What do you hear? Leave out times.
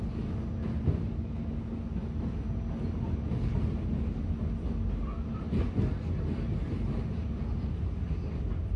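Inside a moving R46 subway car: the steady rumble of wheels on rail with clickety-clack over rail joints.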